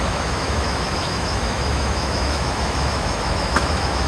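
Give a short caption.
Insects trilling steadily in a high, rapidly pulsed drone, over a low steady background rumble.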